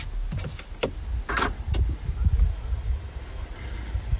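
A Renault electric car being switched on: a few sharp clicks in the first two seconds as it powers up and runs its system checks, with no engine sound, over a low rumble.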